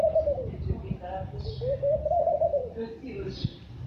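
Laughing dove cooing: two long coos that rise and fall in pitch, one at the start and one about two seconds in, over a low rumble.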